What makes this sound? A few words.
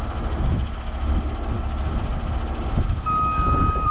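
backup alarm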